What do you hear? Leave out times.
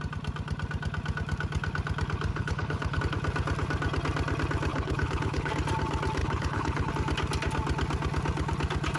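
Two-wheel walking tractor's single-cylinder diesel engine chugging steadily under load while ploughing a wet paddy.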